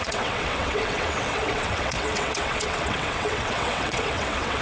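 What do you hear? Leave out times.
Salmon fillet grilling over wood-fire embers, with scattered sharp pops and crackles from the fire and the cooking fish, over the steady rushing of a river flowing close by.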